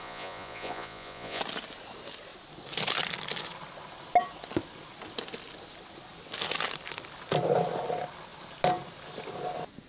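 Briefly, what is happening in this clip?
Enamel ladle scooping boiling cherry plums in a large aluminium pot: sharp clinks and knocks of the ladle against the pot, some ringing briefly, between splashes of the hot liquid.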